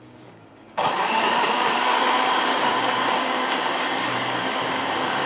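Electric countertop blender starting up about half a second in after a couple of light clicks, then running steadily as it blends milk, bananas and sugar into a banana shake.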